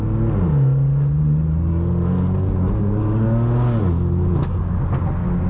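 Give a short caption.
A car engine accelerating hard through the gears.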